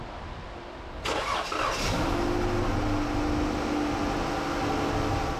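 2012 Dodge Challenger's 3.6-litre Pentastar V6 being started: the starter cranks briefly a little over a second in, the engine catches and then settles into a steady idle.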